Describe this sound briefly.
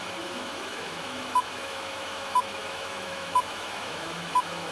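Film-leader countdown beeps over a steady hiss.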